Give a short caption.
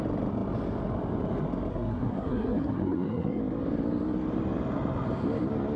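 Dirt bike engine heard from the rider's helmet, revving up and down through the gears.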